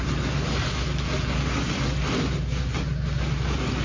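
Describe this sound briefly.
Plastic packaging rustling and crinkling as plastic-bagged cricket batting pads are pulled out of a large plastic sack and set down, with about half a dozen sharp knocks scattered through. A steady low hum runs underneath.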